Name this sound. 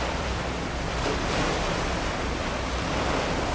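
waves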